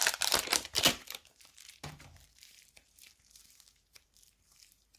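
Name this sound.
slime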